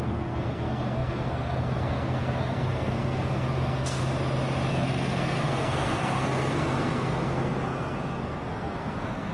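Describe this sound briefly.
Heavy vehicle engines running steadily.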